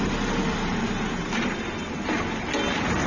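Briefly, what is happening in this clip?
Sonalika tractor's diesel engine running steadily while driving, heard close up from the driver's seat; its engine note shifts a couple of times.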